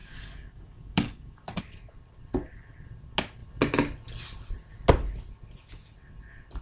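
A run of light knocks and clicks, about seven in all, as a book and a marker are picked up and set down on a wooden desktop, with some rustling between. The loudest knock comes about two thirds of the way through.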